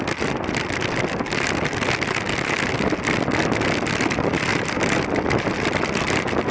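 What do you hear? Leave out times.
Steady rushing noise of riding in a track-bike pack at about 28 mph, from wind and tyres on the concrete track, with a dense crackle throughout.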